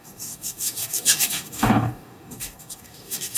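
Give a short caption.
A paintbrush loaded with oil paint being scrubbed back and forth across canvas: short scratchy rubbing strokes in two spells.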